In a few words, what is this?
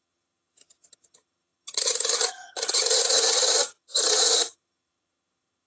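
pen on paper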